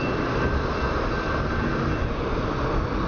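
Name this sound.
crossing bell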